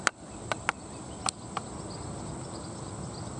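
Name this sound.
insects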